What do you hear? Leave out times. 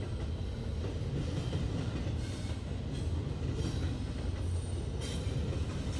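Freight train rolling past: a steady, loud low rumble of wheels on rail, with thin, high wheel squeals and occasional clacks of wheels over rail joints.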